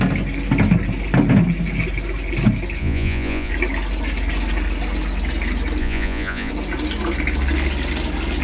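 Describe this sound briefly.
Water pouring steadily from small pipe spouts and splashing into a backyard fish pond.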